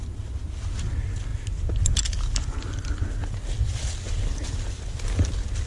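Wind rumbling on a body-worn camera's microphone, with scattered rustles and small clicks of rope and climbing hardware as the climber sets off up the rope. Two heavy thumps sound near the end.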